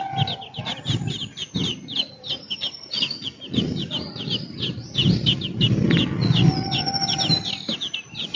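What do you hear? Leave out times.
Nestling songbirds begging at the nest: a rapid, unbroken run of high, thin chirps.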